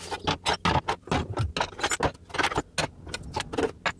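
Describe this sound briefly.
Hand tools (screwdrivers, files, pliers, chisels, a hammer) being lifted from a wooden box and set down one after another on a wooden bench top: a constant run of irregular clicks, clinks and knocks of metal and wooden handles.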